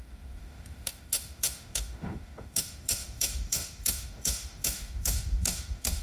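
A tent stake being knocked into the ground: a run of about fifteen sharp taps, roughly three a second, starting about a second in and stopping about six seconds in.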